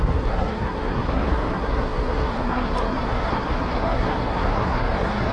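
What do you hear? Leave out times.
Airbus A380 jet engines running: a loud, steady rumble of the four-engine airliners taxiing and landing.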